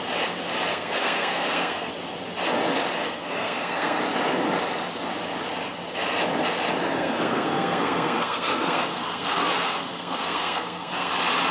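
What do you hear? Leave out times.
Oxy-fuel gas torch running with its flame held on the steel claw of a hammer, a steady rushing hiss that wavers in level as the flame is worked over the metal to heat the bent claw.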